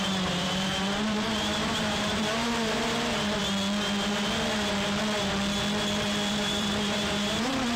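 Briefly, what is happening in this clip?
DJI Phantom 2 Vision quadcopter's motors and propellers in flight, a loud steady buzzing hum picked up by a recorder mounted on the drone itself.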